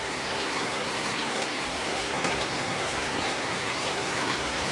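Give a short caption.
Steady, heavy rain falling, a dense even hiss with close patter of individual drops.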